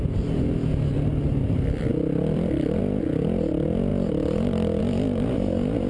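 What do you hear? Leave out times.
Dirt bike engine ridden hard on a trail.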